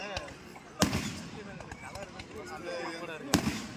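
A fireworks display with aerial shells bursting overhead: two loud bangs, about a second in and again about two and a half seconds later.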